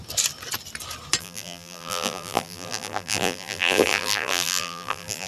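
Handling noise from a phone camera being moved and set in place: fabric rustling and scraping against the microphone, with scattered small clicks and a louder rustle about three and a half seconds in.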